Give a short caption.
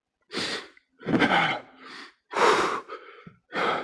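A man breathing hard from exertion.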